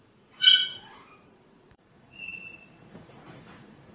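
Two high whistle-like calls. The first, about half a second in, is loud and short with a falling tail; the second, a little after two seconds, is a fainter, steady high peep.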